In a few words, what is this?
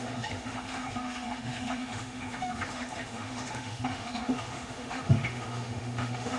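washing machine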